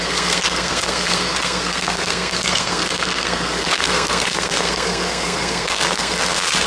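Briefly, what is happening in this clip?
Irregular rustling and scuffling on bedding as an Italian Greyhound wrestles with a plush duck toy.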